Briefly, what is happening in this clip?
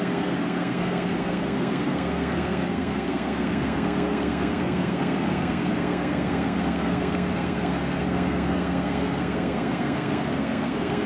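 Diesel power pack of a multi-axle self-propelled modular transporter running steadily under load as it carries a ship's hull block, a constant engine drone with a low rumble underneath.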